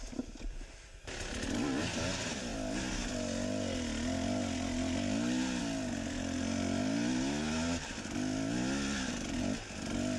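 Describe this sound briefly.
Enduro dirt bike engine heard from the onboard camera, revving up and down as the bike climbs and picks its way over a rocky trail, with wind and trail noise.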